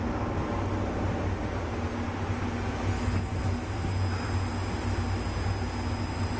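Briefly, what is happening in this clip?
2007 Kia SKT-21LM CNC turning center running, its spindle turning a metal part while a boring bar works inside the bore: a steady machine hum.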